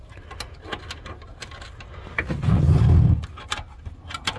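Light metallic clicks and taps of a tool working a stuck lifter out of its bore in a GM 5.3L V8 block, with a louder low sound lasting under a second about three seconds in.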